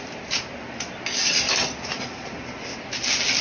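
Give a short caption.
Thin paper being handled and cut with a knife, short scratchy rustles and scrapes in a few bursts.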